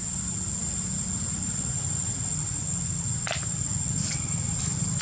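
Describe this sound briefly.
A handful of sharp clicks and crackles from a plastic water bottle being handled by a pig-tailed macaque, scattered over a steady high insect drone and a low outdoor rumble.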